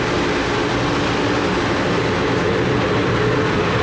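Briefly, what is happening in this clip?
Edmonton LRT light-rail train moving along an underground station platform: a loud, steady rumble of wheels on rail with a low electric hum, echoing in the enclosed station.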